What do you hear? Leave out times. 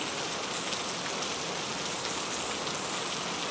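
Heavy rain falling steadily: an even hiss with faint scattered drop ticks.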